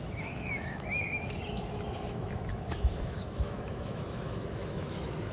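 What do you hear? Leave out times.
Outdoor park background.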